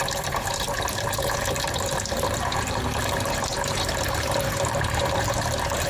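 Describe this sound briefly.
Small tabletop cascade fountain running: thin streams of water pour from one pot-shaped basin into the water pooled in the next, giving a steady trickling and splashing.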